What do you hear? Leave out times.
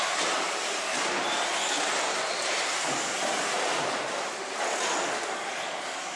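Electric radio-controlled cars, including a Traxxas Slash 4x4 short-course truck, being driven around a track. Their motors whine, rising and falling in pitch as they accelerate and slow.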